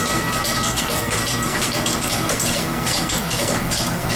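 Mechanical clock ticking quietly, a rapid run of light clicks.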